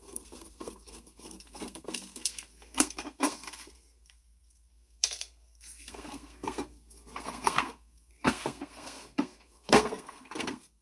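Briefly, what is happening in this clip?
Sheet-metal housing of a circa-1930 Pulvis-R insecticide duster being rubbed and handled with a gloved hand.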